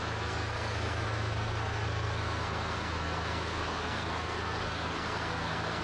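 A distant engine drones low and steady, swelling about one and a half seconds in and then easing off, over the rushing wash of a flowing river.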